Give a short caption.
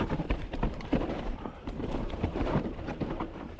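Mountain bike descending a rough, loose dirt trail: tyres crunching over soil and rocks and the bike rattling and clattering irregularly, over a steady rumble of wind on the camera microphone.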